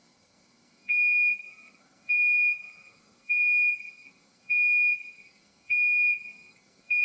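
Panasonic fully automatic top-load washing machine's end-of-cycle signal: six short beeps of one high tone, a little over a second apart, signalling that the wash has finished.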